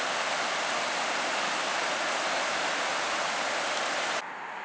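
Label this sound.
river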